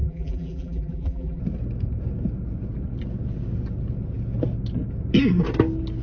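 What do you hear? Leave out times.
Small clicks and rustles of someone reaching round and searching the back seat of a car, over a steady low hum in the cabin.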